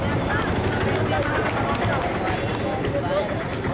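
Voices talking in the background over a steady outdoor din.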